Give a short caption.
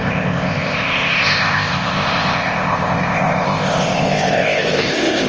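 Cessna 206's six-cylinder piston engine and propeller at full takeoff power, growing louder as the plane approaches.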